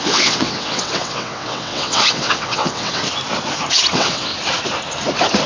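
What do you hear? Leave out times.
A German Shepherd puppy and another dog play-wrestling: a run of short, irregular scuffles and mouthing sounds.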